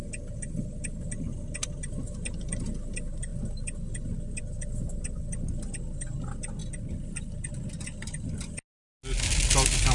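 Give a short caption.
A van engine running, heard from inside the cab: a low rumble with faint scattered ticks.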